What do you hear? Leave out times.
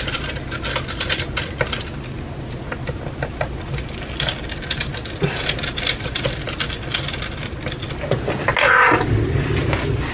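Scattered small clicks, taps and knocks of metal parts and screws being handled as the inside of a mid-2011 Mac mini is put back together and its perforated metal cover plate screwed down over the fan. The sounds come irregularly.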